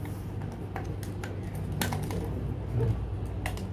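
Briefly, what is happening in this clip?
Scattered light plastic clicks and taps from a motorcycle headlight housing and its H4 socket wiring being handled, over a faint low hum.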